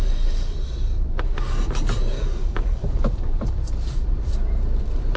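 Steady low rumble of a car driving on a paved road, engine and tyre noise heard from inside the cabin, with a few light clicks or rattles scattered through it.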